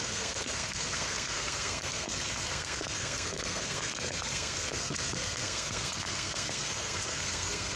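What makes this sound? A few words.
rain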